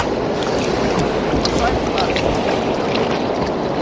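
Steady rush of wind and sea water around a kayak on the open sea, with one sharp knock right at the start.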